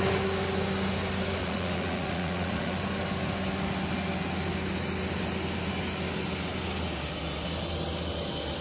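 Wheel loader's diesel engine running steadily with a low, even hum.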